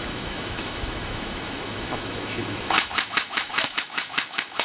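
Airsoft rifles firing a fast string of sharp shots, about five a second, starting about three seconds in. Before the shots there is only a faint outdoor background.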